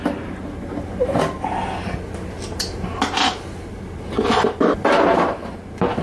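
Metal clicks, clinks and scrapes of pliers working the U-shaped jumper connectors out of an amplifier's preamp-out/power-amp-in jacks. They come as about a dozen separate short clicks, with a busier cluster of scraping a little past halfway.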